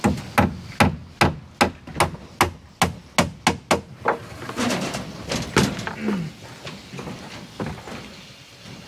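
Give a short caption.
Hammer driving nails into the wooden edge formwork of a concrete bridge deck.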